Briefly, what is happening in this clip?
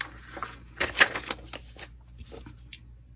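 Handheld corner-rounder punch snapping through paper and card stock, rounding a notebook's corners.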